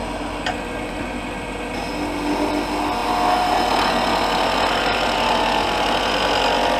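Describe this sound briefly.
Wood lathe running while a turning tool rides its bevel and cuts the spinning wood blank, a steady hiss and rub of the edge shaving the wood, its tone shifting as the tool moves along the cut.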